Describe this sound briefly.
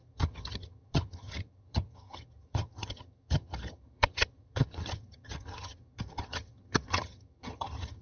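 A gloved hand digging and scooping wet mud and grit out of a small spring-fed hole, in a quick, irregular series of short scrapes and crunches.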